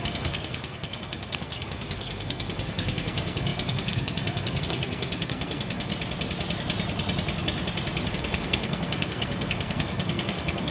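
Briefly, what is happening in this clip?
Bedford truck engine idling with a steady, rapid clatter.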